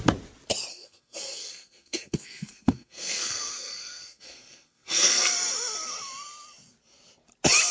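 A few sharp thumps, then a person's strained, wheezing gasps in two long drawn-out breaths with a wavering pitch.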